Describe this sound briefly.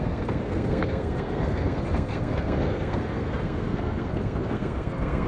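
Steady, loud wind noise buffeting the microphone of a camera on a bicycle coasting downhill at about 60 km/h.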